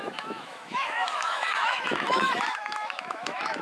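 Overlapping shouts and calls from children's and adults' voices at an outdoor soccer game, with a few short sharp knocks mixed in.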